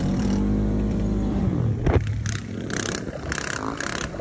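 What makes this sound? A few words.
engine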